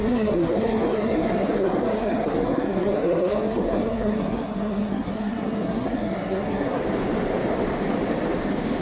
Ascolto il tuo cuore, città. I listen to your heart, city. Several chapters **SCROLL DOWN FOR ALL RECORDINGS** - Afternoon walk with bottles in the garbage bin in the time of COVID19 Soundwalk
"Afternoon walk with bottles in the garbage bin in the time of COVID19" Soundwalk
Chapter XLV of Ascolto il tuo cuore, città. I listen to your heart, city
Monday April 13th 2020. Short walk in San Salvario district in Pasquetta afternoon, including discard of bottles waste, thirty four days after emergency disposition due to the epidemic of COVID19.
Start at 2:36 p.m. end at 3:00 p.m. duration of recording 23'34''
The entire path is associated with a synchronized GPS track recorded in the (kml, gpx, kmz) files downloadable here: